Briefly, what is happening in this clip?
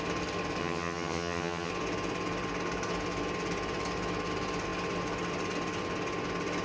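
Film projector running: a steady mechanical whirr and clatter with a constant hum.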